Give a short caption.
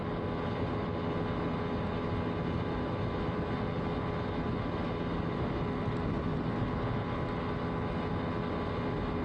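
Motorboat engine running steadily under way, a constant hum of several pitches over an even rush of water.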